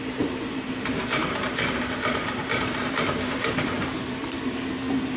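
Industrial sewing machine stitching slowly through old cotton canvas, one needle stroke at a time: about two sharp clunks a second for a few seconds over a steady motor hum, then a single louder clatter near the end.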